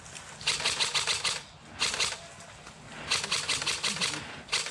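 Airsoft rifle firing in four quick strings of sharp shots, the longer strings about eight shots a second.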